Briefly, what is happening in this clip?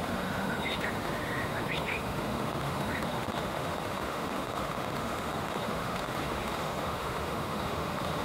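Steady rain falling on a stony riverbank, a constant even patter.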